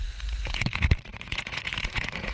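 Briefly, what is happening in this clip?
Steady rush of a waterfall.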